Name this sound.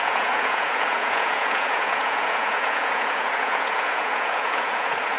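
applause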